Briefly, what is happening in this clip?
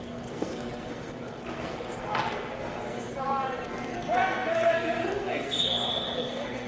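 Voices of coaches and spectators calling out and talking in a large sports hall, over a steady hum.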